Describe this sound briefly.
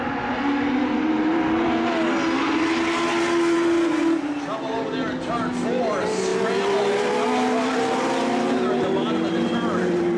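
A pack of Legend race cars running together on a paved oval, their Yamaha motorcycle engines overlapping. The engine notes rise and fall in pitch continuously as the cars accelerate and lift through the turns.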